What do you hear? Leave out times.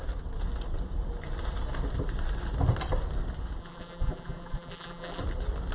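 Light rustling and crackling of artificial flower stems and silk foliage being pushed into a floral arrangement, in scattered small bursts over a steady low background rumble and hiss.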